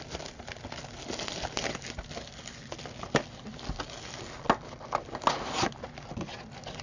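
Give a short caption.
Plastic wrap and foil baseball card packs crinkling and tearing as a sealed hobby box is cut open and its packs pulled out, with many sharp clicks and knocks of cardboard and packs being handled.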